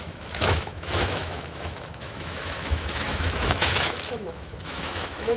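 Clear plastic bags crinkling and rustling as they are handled and lifted out of a cardboard box, in irregular bursts.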